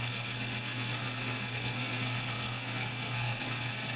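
Metal lathe running steadily with the power feed engaged, a constant low hum with even machine noise above it, while the tool takes a light truing pass across the end of a Delrin plastic workpiece.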